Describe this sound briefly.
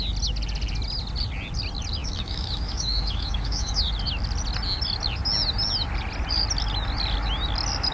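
Small birds chirp and sing throughout over a steady low rumble.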